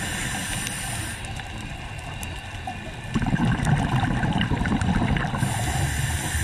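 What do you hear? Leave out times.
A scuba diver breathing through a regulator underwater, heard through a camera housing.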